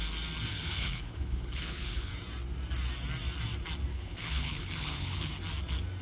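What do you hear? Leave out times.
Podiatry nail drill with a ceramic burr grinding a toenail.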